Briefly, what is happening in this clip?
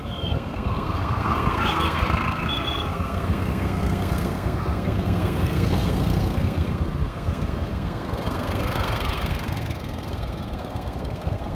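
Roadside motor traffic: a steady rumble of cars, trucks and auto-rickshaws, with several vehicles swelling up loud as they pass close by.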